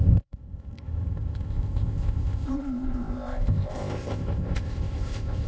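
Steady low rumble of a car's cabin, cut off completely for a moment just under half a second in and then fading back. About two and a half seconds in comes a short hummed voice lasting under a second, with faint small clicks after it.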